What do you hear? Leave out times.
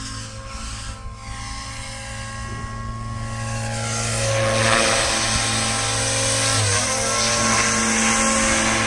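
Compass Warp 360 electric RC helicopter flying: a brushless Scorpion motor and gear whine over the rotor blades' steady whirr. The pitch dips and recovers several times as the blades are loaded.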